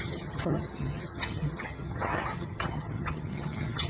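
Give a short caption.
Close-miked eating sounds of chewing fried half-hatched duck egg (balut), with scattered sharp little clicks and a few short wet, noisy patches.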